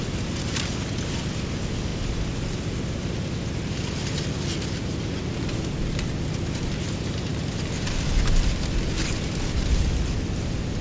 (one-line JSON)
{"title": "Warren Landing Rd, Garrison, NY, USA - Wind over the Tidal Marsh", "date": "2020-02-29 15:00:00", "description": "Recording made overlooking the Hudson River tidal marsh part of the Constitution Marsh Audubon Center and Sanctuary.\nSounds of dry leaves rustling in the wind, and the sound of a distant the Amtrak train horn.\nThis tidal marsh is a vital natural habitat for many species of wildlife and is a significant coastal fish habitat and a New York State bird conservation area.", "latitude": "41.40", "longitude": "-73.94", "altitude": "5", "timezone": "America/New_York"}